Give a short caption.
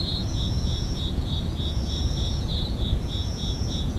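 Chorus of Japanese autumn crickets.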